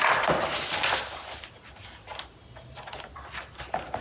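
A few soft taps and rustles in the first second and a half, as of things being handled on a desk, then quiet room tone with an occasional faint tick.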